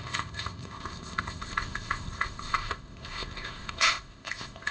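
Handling of an Umarex Glock 19X airsoft pistol being wiped down and reassembled: faint small clicks and rubbing, then one sharp, loud click about four seconds in.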